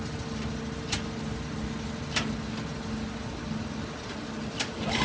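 Belt conveyor running under an overhead electromagnet: a steady mechanical rumble with a steady hum, and three sharp clicks. Near the end a rising whine and louder clatter begin.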